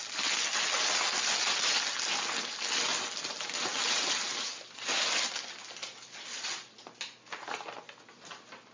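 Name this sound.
plastic bag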